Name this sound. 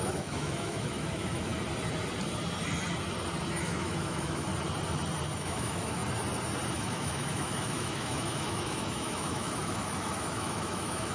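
jet engine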